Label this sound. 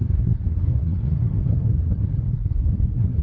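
wind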